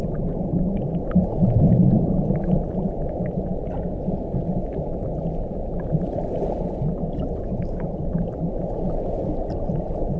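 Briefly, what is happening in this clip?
Muffled underwater ambience.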